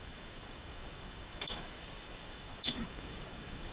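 Two sharp computer mouse clicks about a second apart, against near silence.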